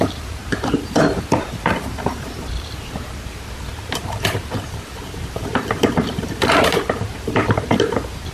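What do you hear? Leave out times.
Small clicks, taps and knocks of a soldering iron, wires and fingers against a metal panel and potentiometer lugs during hand soldering, over a low steady hum.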